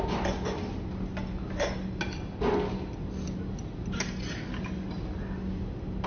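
Spoon and chopsticks clicking and clinking against bowls and plates while eating: a scattering of separate light clicks, over a steady low hum.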